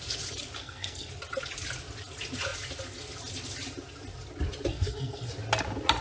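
Water running steadily, with a few light knocks in the second half.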